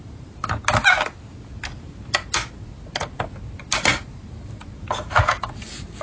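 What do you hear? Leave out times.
Hard plastic parts of a vintage Kenner M.A.S.K. Jackhammer toy vehicle being worked by hand: irregular sharp clicks and snaps as its door, roof panel and catches open and close, with soft handling rustle in between.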